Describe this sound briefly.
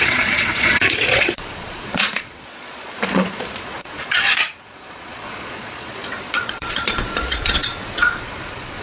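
Orange drink powder poured from its pouch into a drinking glass, water poured in, and the drink stirred, with a spoon clicking and knocking against the glass many times.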